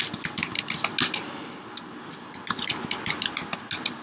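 Typing on a computer keyboard: irregular key clicks in two short runs with a brief lull between them, as a password is entered and then confirmed.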